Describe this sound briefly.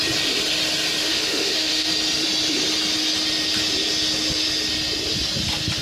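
Vacuum cleaner running with a steady motor hum.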